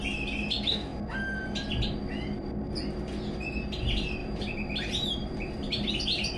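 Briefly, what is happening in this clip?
Pine grosbeaks chirping and twittering in a rapid run of short notes, many sliding up or down in pitch, as the male courts the female. A faint steady hum lies under the calls.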